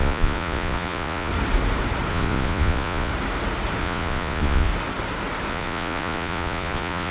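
Heavy monsoon rain pouring down in a steady loud hiss, with a few low rumbles, the strongest about four and a half seconds in.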